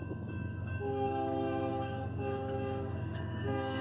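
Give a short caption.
Approaching diesel freight locomotive blowing its multi-chime air horn for the crossing.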